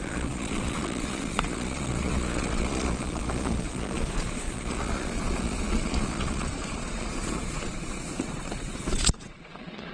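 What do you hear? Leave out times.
Electric mountain bike descending a dirt singletrack: tyres rumbling over the dirt and the bike rattling.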